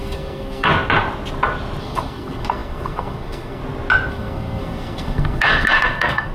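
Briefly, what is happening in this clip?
Glass spice shaker with a metal lid shaken over a bowl of beaten eggs.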